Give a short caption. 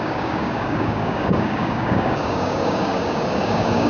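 Road traffic passing on the street below, a steady rush of engine and tyre noise.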